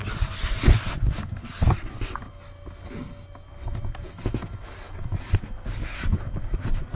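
Camera handling noise: scraping and rustling on the microphone as it is moved about in grass and against hair, in irregular bursts with a few sharp knocks, the loudest about half a second in and near the end.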